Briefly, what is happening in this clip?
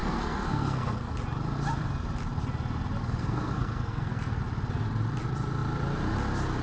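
Motorcycle engine with a racing exhaust running steadily under way.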